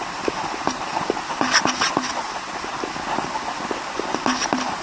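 Scattered sharp clicks and knocks at uneven intervals, some with a brief ringing tone, over a faint hiss.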